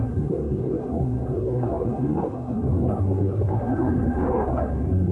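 Busy indoor shop background: a steady low rumble with indistinct voices scattered through it.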